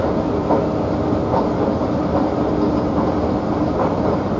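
Escalator running, with a steady machine hum and a faint regular click about every 0.8 seconds as the steps pass.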